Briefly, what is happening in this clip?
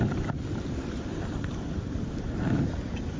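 Wind buffeting the microphone over the steady wash of sea surf.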